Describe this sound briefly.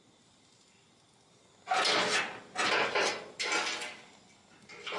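Raw chicken pieces set down with metal tongs on a preheated gas grill's grates.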